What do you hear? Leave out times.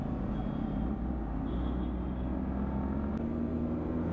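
Sport motorcycle engine running while riding, heard from the rider's own bike over road and wind noise.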